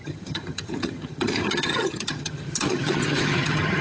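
Light clicks and small rustles of hands handling a boiler's plastic-mounted circuit board and pushing its wire connector clips home. There is a soft hiss of handling in the second half and a faint low hum underneath.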